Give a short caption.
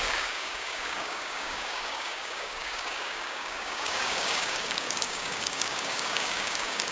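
Ocean surf.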